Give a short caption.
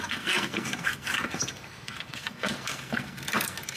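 Metal clanking, clicking and scraping as the stock turbocharger of a 6.0L Power Stroke diesel is wrestled loose from its mounts and the oil drain tube.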